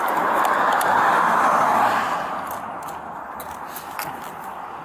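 A vehicle passing close by on the road: a rush of road noise that swells over the first two seconds and fades away by about three seconds in, with a few light clicks.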